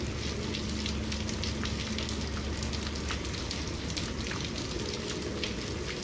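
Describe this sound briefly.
Steady medium-to-heavy rainfall: a dense, even hiss of falling rain with many small, sharp drop ticks.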